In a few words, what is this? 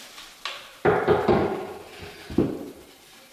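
cordless drill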